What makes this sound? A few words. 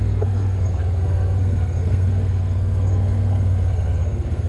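vehicle engine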